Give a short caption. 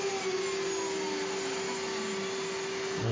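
CNC router cutting soft pine: the router spindle runs with a steady whine over a vacuum-like hiss.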